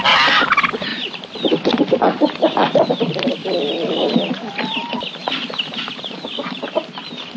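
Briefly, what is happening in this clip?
Chickens clucking.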